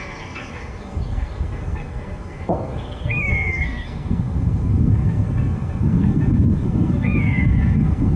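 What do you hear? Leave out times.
Woodland birds calling.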